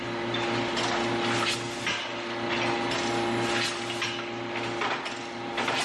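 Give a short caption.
Automatic bagging machine for antler dog chews running with a steady hum, over frequent irregular clacks and knocks of hard antler pieces being handled and dropped into the bags.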